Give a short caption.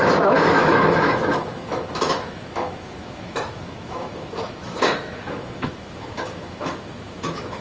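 Small padlock and wire cage door being handled.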